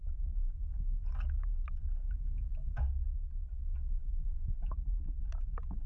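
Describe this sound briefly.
Airboat running: a steady low rumble, with scattered short clicks and knocks over it.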